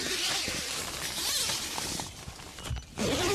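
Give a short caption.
Tent door zipper being unzipped in two long pulls with a short pause between them.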